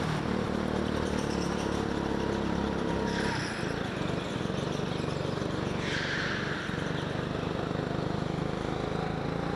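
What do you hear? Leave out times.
Go-kart engine heard from on board, its pitch rising and falling as the driver accelerates and lifts through the corners.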